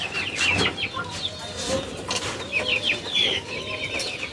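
A flock of chickens clucking and chirping faintly, many short high calls several a second.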